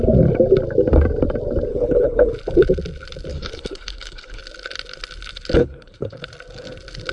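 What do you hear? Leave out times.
Muffled water noise through a camera in an underwater housing.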